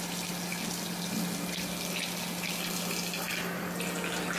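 Small DC water pump on a hobby-kit robot running with a steady low hum, switched on by a touch sensor, with water trickling and dripping.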